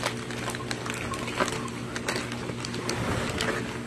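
Plastic air-pillow packing and bubble wrap crinkling and rustling in short, scattered crackles as hands shift them, over a steady low hum.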